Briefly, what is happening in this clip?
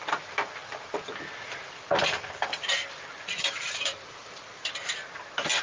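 Scattered clinks, knocks and scrapes of cookware being handled: a cast iron frying pan, bowls and utensils.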